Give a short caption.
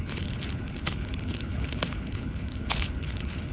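Clear plastic wrappers of two ice pops crinkling and crackling as they are handled, in a string of sharp crackles over a low steady rumble.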